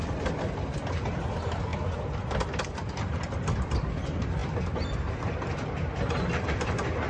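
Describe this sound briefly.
Currumbin Express tourist train running along its track: a steady rumble of running noise with frequent rattling clicks from the wheels and cars.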